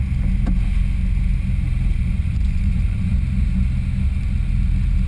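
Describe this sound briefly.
Jet ski running steadily with water rushing against its hull: a constant low rumble.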